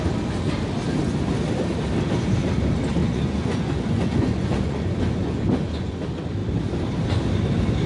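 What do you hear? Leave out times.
Freight train of covered hopper cars rolling steadily past: a continuous low rumble of the wheels on the rails, with repeated clicks as the wheels pass over rail joints.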